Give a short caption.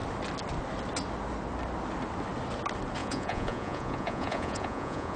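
Irregular light clicks and ticks from a vintage Frister & Rossmann 503 sewing machine being handled by hand at the needle and presser-foot area.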